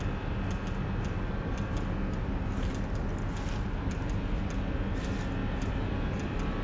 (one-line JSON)
{"title": "University of the Witwatersrand, Johannesburg, South Africa - Substation", "date": "2014-06-21 06:18:00", "description": "Early morning recording at Wits University, Substation.", "latitude": "-26.19", "longitude": "28.03", "altitude": "1758", "timezone": "Africa/Johannesburg"}